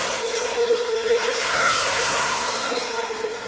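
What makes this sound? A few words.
race car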